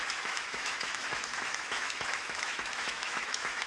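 A large congregation applauding, steady dense clapping.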